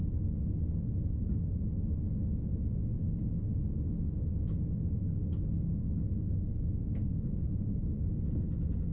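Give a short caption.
Rhaetian Railway ABe 8/12 electric railcar rolling slowly, a steady low rumble.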